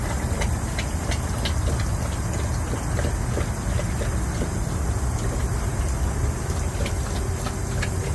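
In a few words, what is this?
dog drinking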